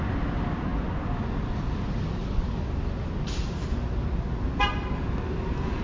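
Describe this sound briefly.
Road traffic on a town street: a steady rumble of passing cars.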